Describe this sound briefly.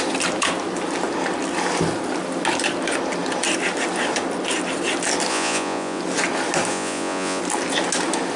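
A knife cutting and scraping along the bones of a raw turkey as it is deboned, giving scattered irregular clicks and soft wet sounds over a faint steady hum.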